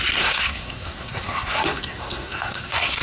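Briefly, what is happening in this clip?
Water poured from a plastic bowl over pineapple pieces in a stainless steel pot, splashing and trickling as the pineapple is rinsed.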